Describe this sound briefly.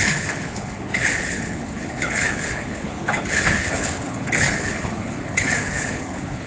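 Chestnuts and small black pebbles stir-fried in a large wok with a metal spatula.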